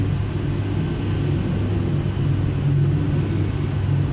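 Steady low hum, with no other distinct sounds.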